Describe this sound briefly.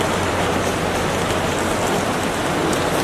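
Steady, even hiss-like background noise of a busy airport terminal, with a low hum underneath and no clear single event.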